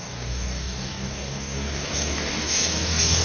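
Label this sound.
railbus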